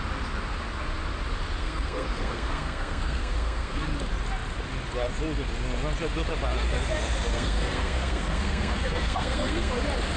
cologne, barbarossaplatz, bf verkehrsfluss roonstrasse - ring - cologne, barbarossaplatz, verkehrsfluss roonstrasse - ring 02
strassen- und bahnverkehr am stärksten befahrenen platz von köln - aufnahme: nachmittags
soundmap nrw: